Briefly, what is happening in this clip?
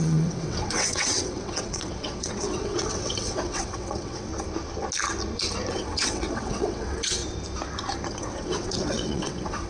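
A person eating close to the microphone: chewing.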